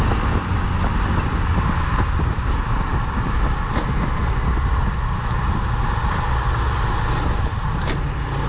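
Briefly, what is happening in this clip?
Road and wind noise from a moving vehicle heard through a camera mounted low on it.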